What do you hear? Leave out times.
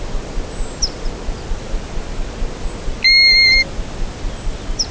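European golden plover calling.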